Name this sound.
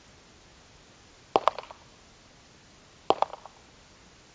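pistol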